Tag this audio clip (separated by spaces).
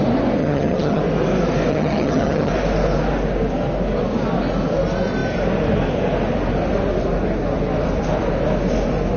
arrival international hall binaural indoor airplane field-recording ambience baggage journey plane trip airport passenger person terminal environment train transport ambient tourism aircraft speech record jet travel tourist traveler departure vacation